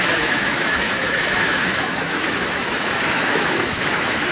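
Steady rush of running river water at a natural swimming pool, an even hiss without breaks.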